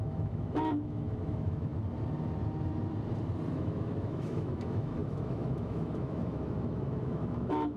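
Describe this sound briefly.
Steady road and engine rumble inside a moving car, broken by short vehicle-horn toots.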